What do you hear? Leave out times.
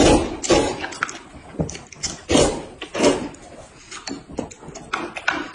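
Close-up eating sounds: noodles slurped in a few short bursts, with chewing and the light clicks of chopsticks against a plate.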